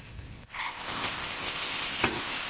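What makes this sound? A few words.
griddle sizzle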